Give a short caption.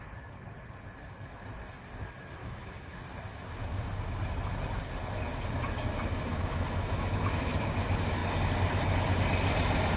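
Two red DB diesel-hydraulic locomotives, the lead one class 215, hauling a freight train toward the listener: the engine hum and rail noise grow steadily louder throughout.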